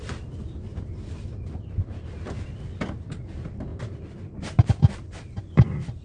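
A Phillips screwdriver backing the casing screws out of a window air conditioner: faint scraping and small ticks of the screwdriver and screws against the casing, then a few sharp clicks near the end.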